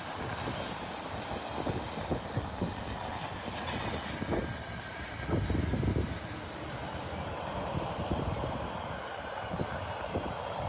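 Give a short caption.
Freight train of car-transporter wagons rolling past: a steady rumble with irregular clatter and knocks of the wheels over rail joints, and a thin high whine from the wheels.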